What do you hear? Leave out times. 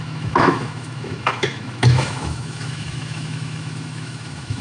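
Wooden spoon and spatula stirring and tossing sauced noodles in a hot wok. Irregular knocks and scrapes against the pan sound over a sizzle.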